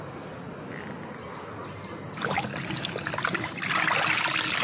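Insects buzzing in a steady high drone for about two and a half seconds. Then water splashing and sloshing as hands wash raw chicken pieces in a large metal basin, louder near the end.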